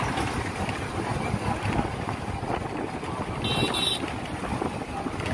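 Steady rush of wind on the microphone and road noise from a moving vehicle crossing a bridge in traffic, with a brief high-pitched beep about three and a half seconds in.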